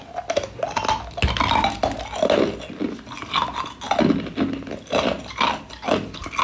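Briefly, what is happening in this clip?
A person biting off and chewing pieces of clear ice cubes from a slab of joined cubes: a rapid, uneven run of sharp crunches and cracks.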